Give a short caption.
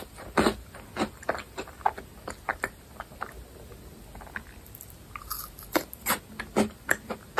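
Close-miked crunching of a crisp meringue cookie being bitten and chewed.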